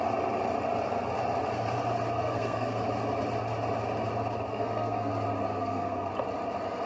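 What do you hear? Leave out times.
Motorcycle engine running steadily at highway cruising speed, with wind and road noise on a camera mounted on the bike.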